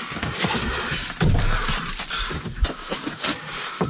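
Light clicks and knocks from hands handling the vehicle's parts, with a louder thump about one and a half seconds in and a sharp click near the end.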